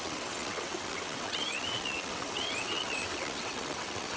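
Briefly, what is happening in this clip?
River water running steadily, with small birds chirping over it in quick runs of short chirps and a few brief whistled notes.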